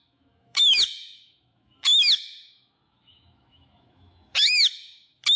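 Indian ringneck parakeet giving four short, harsh squawks, each arching up and down in pitch: two in the first half, then two close together near the end. The owner reads the bird's calls as sulky, cross squawking.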